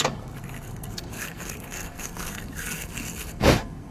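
Wire battery-terminal brush scraping the inside of a new battery terminal in short, repeated scratchy strokes, scuffing the contact surface clean, with one louder thump near the end.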